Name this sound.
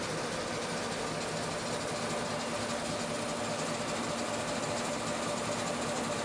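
locomotive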